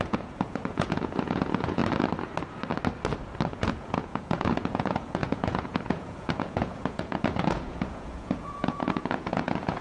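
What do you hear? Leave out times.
Fireworks display.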